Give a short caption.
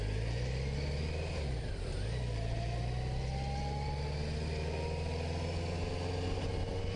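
BMW touring motorcycle engine running under way, recorded from the saddle.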